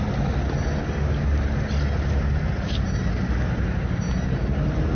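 City street traffic: motor vehicle engines running close by, with a steady low engine drone under the general road noise.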